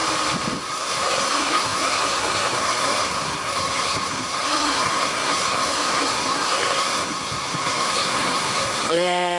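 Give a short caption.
CNC milling machine running a program, its spindle and end mill giving a steady high whine over a constant machine noise as the tool works around a connecting rod.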